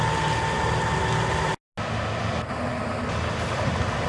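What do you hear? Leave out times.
New Holland FR forage harvester running with a steady mechanical whine.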